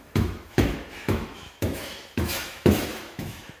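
Footsteps climbing a flight of indoor stairs: a steady run of dull thumps, about two a second.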